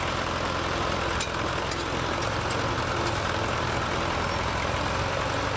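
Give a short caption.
Fordson County crawler bulldozer's engine running steadily as the machine pushes soil with its blade.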